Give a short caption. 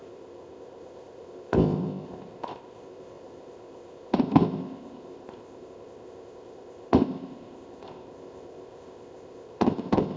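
Aerial fireworks shells bursting one after another.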